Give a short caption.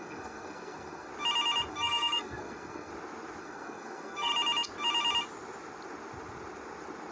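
A telephone ringtone.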